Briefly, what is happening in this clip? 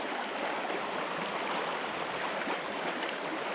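A shallow, rocky river rushing steadily over its riffles.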